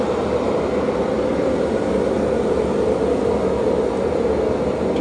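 A commercial wok stove running at full flame: a loud, steady, unbroken rush of gas burner and kitchen extractor noise.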